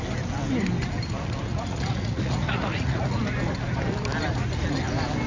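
Hooves of two horses walking on a dirt racetrack, soft irregular clip-clop, under distant people talking and a steady low hum.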